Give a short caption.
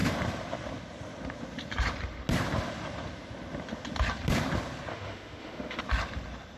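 Aerial firework shells bursting.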